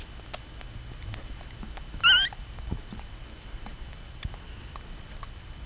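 Newborn puppy giving one short, wavering high-pitched squeal about two seconds in, over faint scattered rustles and clicks from the puppies squirming on the blanket.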